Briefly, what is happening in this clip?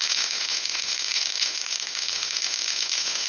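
Food sizzling and crackling in a frying pan on a Trangia stove: a dense, even crackle.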